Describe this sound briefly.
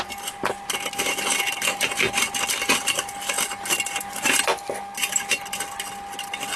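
Scattered faint clicks and scrapes of needle-nose pliers gripping and working a terminal pin out of an electric heater's connector, over a faint steady hum.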